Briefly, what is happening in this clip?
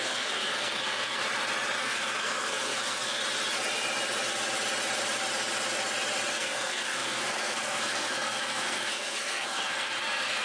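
Eastwood Versa-Cut 40 plasma cutter's arc cutting sheet metal on a CNC gantry: a steady hissing rush of the arc and compressed air.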